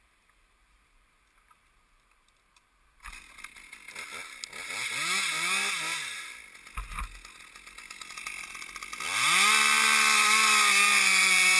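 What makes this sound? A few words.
chainsaw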